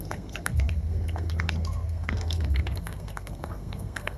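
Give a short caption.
Pet rabbit crunching pieces of fruit and vegetable, a steady run of quick, soft chewing clicks.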